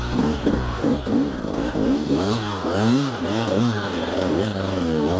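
Dirt bike engine on a rocky hill climb, revving up and down in short throttle bursts about twice a second as the rider feeds power to keep the rear tire from spinning.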